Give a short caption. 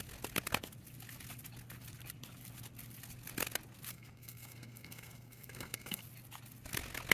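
Handling noises of seasoning a pork shoulder by hand: scattered rustles, rubbing and small clicks and taps on a metal sheet pan, over a low steady hum.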